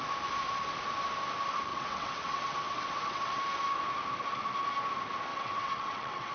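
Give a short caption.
Soundtrack of tornado footage playing back.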